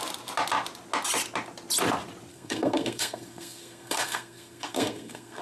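Stiff plastic blister packaging being cut with a utility knife and pried apart: a series of irregular sharp crackles and scrapes.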